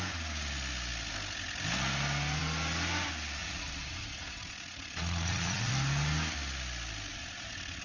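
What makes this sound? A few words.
van engine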